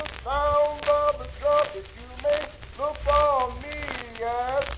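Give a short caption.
A voice singing held notes that slide up and down between pitches, over a low hum.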